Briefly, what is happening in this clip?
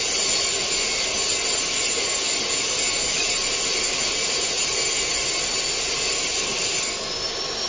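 Gas welding torch flame hissing steadily while heating a metal part to braze it with an aluminum-alloy rod.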